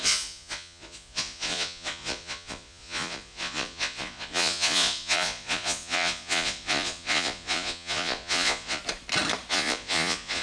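Deep-throat shrinker clacking over and over, a few strokes a second, as its jaws grip and shrink the sheet-metal flange of a cab-corner panel. The strokes shorten a flange that has gone wavy from being too long, so it can be bent on to 90 degrees without wrinkling.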